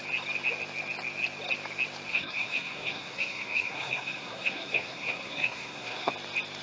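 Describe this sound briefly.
Night chorus of frogs calling: a steady high trilling.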